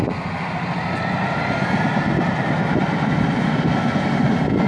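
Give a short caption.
Caterpillar D9 bulldozer working: its diesel engine runs steadily under load, the steel tracks clank now and then, and a high wavering whine comes and goes.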